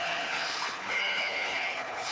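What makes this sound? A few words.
crowd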